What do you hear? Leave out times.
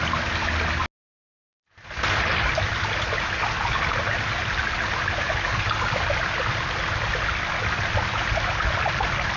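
Water trickling and splashing over a small stacked-stone backyard waterfall, a steady rush with a faint low hum underneath.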